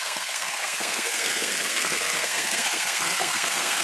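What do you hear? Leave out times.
Small waterfall spilling over rocks into a shallow pool.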